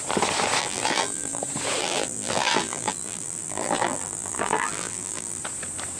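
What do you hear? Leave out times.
Folding camp furniture being taken down and packed.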